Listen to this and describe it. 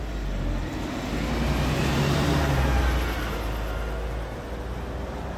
Soundscapes > Urban
City bus engine and passenger transport vehicle. Low-frequency diesel engine rumble. Air-brake hiss during stopping, subtle vibrations from the chassis, tire noise rolling over asphalt. Occasional mechanical rattling and distant urban ambience such as traffic and wind. Recorded on iPhone 15 in Tampere. Recorded on iPhone 15 outdoors at a city bus stop on a busy urban street. Used for study project purposes.
public, bus, transportation